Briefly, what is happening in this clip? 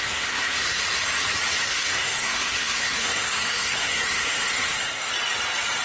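HO-scale model freight train rolling on track.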